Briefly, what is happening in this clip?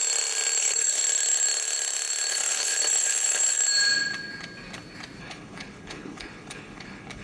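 Vintage Kienzle mechanical wind-up alarm clock ticking.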